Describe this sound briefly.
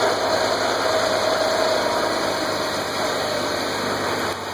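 Kubota BX24 compact tractor's diesel engine running under load, driving a front-mounted PTO snow thrower whose whirring blower is throwing snow, with a steady rushing hiss over the engine.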